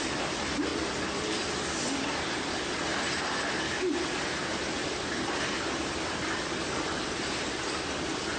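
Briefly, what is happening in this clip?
Low room noise with faint, scattered mouth and handling sounds from biting and working an Oreo cookie.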